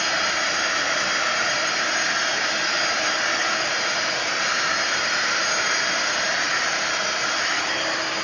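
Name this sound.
heat gun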